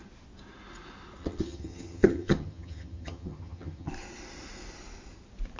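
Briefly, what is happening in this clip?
A few soft knocks and taps from a metal can of contact cement and a wooden stir stick being handled and set down on a cloth-covered table.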